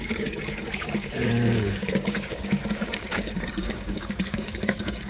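Water splashing and trickling as a mug scoops and pours water from a steel basin for washing hands and face.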